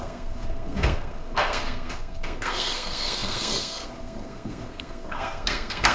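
Door and footstep knocks, then a long hard sniff of about a second as a line of white powder is snorted off a tabletop.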